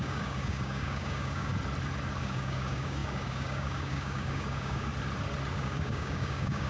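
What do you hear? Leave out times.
A boat's motor running steadily as the boat travels.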